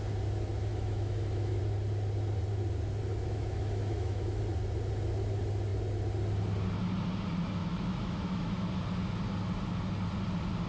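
Steady drone of aircraft engines, heard from inside a C-130 transport. About six and a half seconds in, the deep hum steps up to a higher one.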